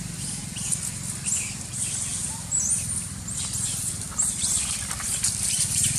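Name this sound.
dry leaves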